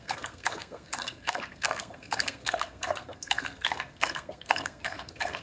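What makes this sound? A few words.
dog drinking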